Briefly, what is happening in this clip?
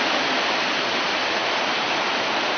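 Steady rushing of churning propeller wash from the S.S. Badger car ferry, slowly fading as the wash settles and the ship pulls away.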